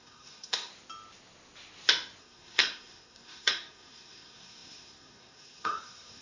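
Kitchen knife slicing an apple on a wooden cutting board: a run of sharp knocks as the blade goes through the fruit onto the board, roughly one a second, then a single ringing clink near the end.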